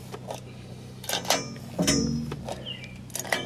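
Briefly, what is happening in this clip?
Metal clinks and knocks of an adjustable wrench working the nut and square-head bolt on a steel earth-anchor head, as the bolt is worked into its square hole to seat it. The clicks come irregularly.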